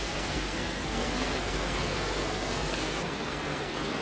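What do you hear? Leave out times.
A steady, even rushing hiss, without clicks or speech.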